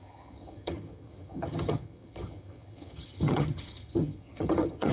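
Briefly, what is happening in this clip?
Irregular knocks and thuds of kayak gear being loaded into a car, with car-door or boot thunks.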